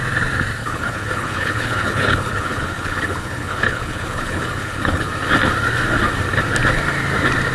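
Motorcycle engine running at low speed over a rough rocky track, heard muffled, with a few sharp knocks and rattles from the bumps. The sound drops to a much quieter hum near the end.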